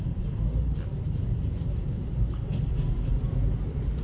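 Diesel locomotive rumbling steadily as it pulls slowly into the station.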